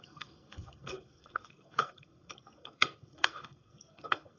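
A ladle stirring thick chicken-and-potato curry in a black wok: wet squelching of the gravy, with about five sharp knocks and scrapes of the ladle against the pan, the loudest about three seconds in.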